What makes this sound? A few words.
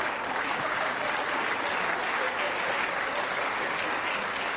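audience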